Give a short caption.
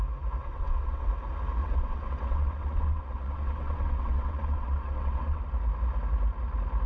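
Onboard sound of a 2003 Honda CBR600RR's inline-four engine running steadily at low revs, a continuous low rumble with no revving.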